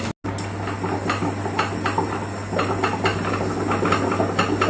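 Pot on an induction hob simmering: irregular soft ticks and bubbling over a steady low hum.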